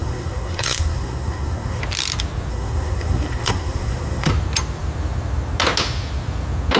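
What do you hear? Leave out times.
Ratchet wrench and tools clicking and clanking on steel mounting bolts as an aircraft engine is bolted onto its mount, a handful of separate sharp clinks over a steady low hum.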